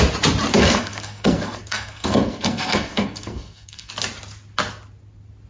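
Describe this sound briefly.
Metal-bladed scraper scraping and chipping dried construction adhesive off a wall in quick, irregular strokes.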